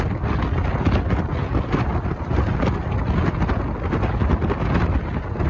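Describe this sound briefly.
Wind buffeting the microphone held out of a moving Indian Railways passenger coach, over the coach's steady running noise on the rails.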